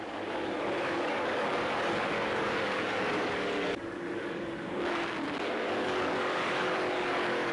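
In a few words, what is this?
racing car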